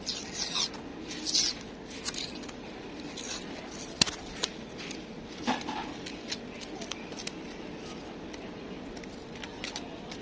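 Small handling noises: short rustles, scrapes and scattered clicks as a stainless-steel ring guide is held against a fishing rod blank and masking tape is pulled from the roll and pressed over the guide's foot. One sharp click stands out near the middle.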